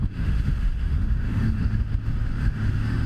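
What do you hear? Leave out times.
Jet ski engine running under way, its pitch wavering up and down with the throttle over a steady low rumble.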